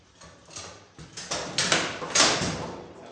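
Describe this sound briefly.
Table football in fast play: the ball cracking off the figures and the table walls, with the rods sliding and knocking against their stops.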